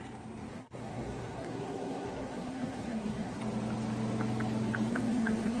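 A steady low hum or whir, with a steady tone growing louder in the second half and a few faint light ticks near the end.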